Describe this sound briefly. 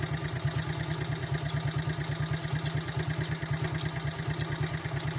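An engine running steadily, with a fast, even thumping beat.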